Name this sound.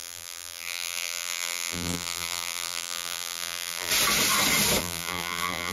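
sizzling pan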